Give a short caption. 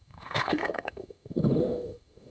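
Muffled underwater rushing and gurgling of water over the camera as a freediving spearfisher swims down, in repeated uneven surges.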